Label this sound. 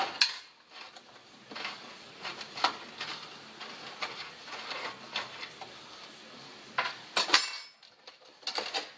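metal tools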